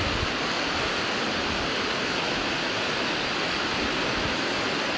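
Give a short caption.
Shallow river running steadily over rocks, a continuous even rush of water.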